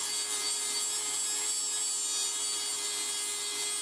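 Rotary tool (Dremel-type) with a small abrasive cut-off wheel running at steady speed and grinding metal: a steady high motor whine under a harsh hissing grind. It is cutting through a tack weld on a pie-cut exhaust section.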